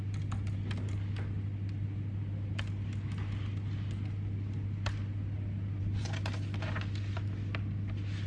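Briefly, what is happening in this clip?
A steady, loud low electrical-sounding hum throughout.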